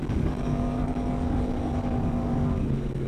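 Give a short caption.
Yamaha R1M sportbike's crossplane inline-four engine running under way.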